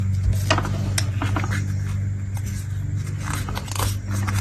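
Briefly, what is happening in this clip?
Paper and card being handled: scattered soft rustles, light taps and scrapes of paper pockets and ephemera being moved, over a steady low hum.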